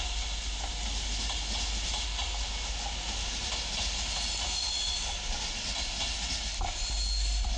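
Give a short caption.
Class 390 Pendolino electric train running past.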